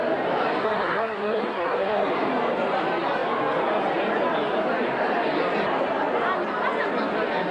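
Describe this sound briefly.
Crowd of people seated at tables, many talking at once: a steady din of overlapping conversation with no single voice standing out.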